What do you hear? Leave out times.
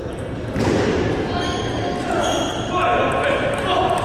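Table tennis rally: the plastic ball clicking off the rackets and bouncing on the table.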